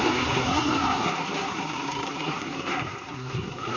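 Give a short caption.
Engine of a loaded Isuzu ELF dump truck running as the truck moves off slowly.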